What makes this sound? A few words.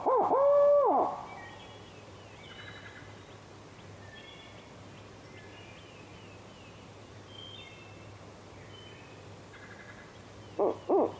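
owl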